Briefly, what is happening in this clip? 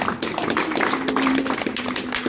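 A small audience applauding.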